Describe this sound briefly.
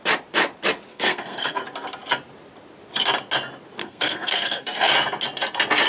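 A knife chops onion on a wooden board for a few strokes.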